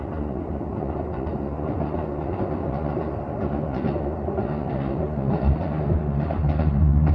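Electric train running on rails, growing steadily louder, with scattered clicks of the wheels over the track.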